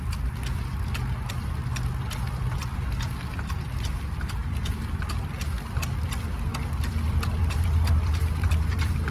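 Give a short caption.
Red hand pitcher pump on a freshly driven sandpoint well being worked by its handle, with repeated metallic clanks and knocks from the handle and plunger.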